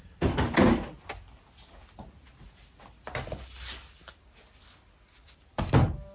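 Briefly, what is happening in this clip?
Household handling sounds: a portable sewing machine set down on a desk and a bamboo laundry-hamper lid being handled, giving a few separate knocks and thuds with fabric rustling between.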